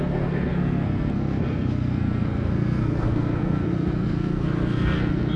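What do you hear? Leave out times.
Yamaha XSR155's single-cylinder engine running at a fairly steady pace while riding in city traffic, heard from the rider's helmet, with a little change in engine pitch along the way. Surrounding traffic noise runs underneath.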